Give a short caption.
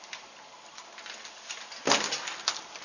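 Footsteps crunching and snapping through dry twigs and undergrowth.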